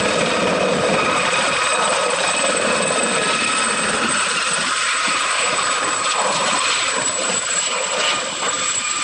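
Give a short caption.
Aerospatiale SA341G Gazelle helicopter with its Astazou IIIA turboshaft taking off and flying away: rotor noise with a steady high turbine whine.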